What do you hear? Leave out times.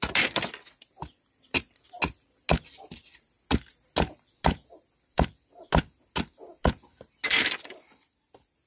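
Broad-bladed chopping knife striking bamboo strips against a wooden log chopping block.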